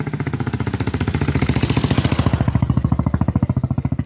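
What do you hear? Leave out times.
A passing vehicle with a fast, even throb.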